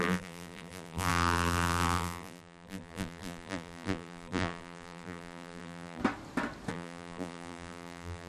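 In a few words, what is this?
horse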